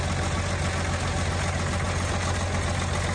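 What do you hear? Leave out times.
Caterpillar 966C wheel loader's 3306 six-cylinder diesel engine idling steadily, heard up close at the engine compartment as an even, deep hum.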